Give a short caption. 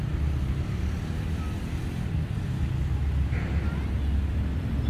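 Urban street traffic: a steady low rumble of passing road vehicles with faint voices.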